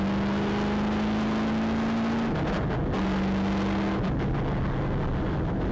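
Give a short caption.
V8 Supercar's V8 engine running hard and loud, heard from inside the cockpit. Its note climbs in pitch and breaks off at each gear change or lift, several times over.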